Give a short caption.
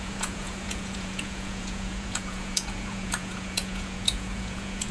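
A person eating by hand from a steel bowl of watered rice: many irregular sharp clicks and wet smacks of chewing and of fingers in the bowl, over a steady low hum.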